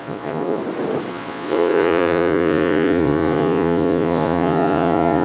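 The cruise ship Nippon Maru's whistle sounding one long, steady blast that starts about one and a half seconds in, after a short stretch of wind noise.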